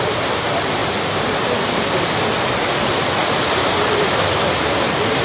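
Steady rushing outdoor noise on the microphone, with faint murmuring voices of a gathered crowd.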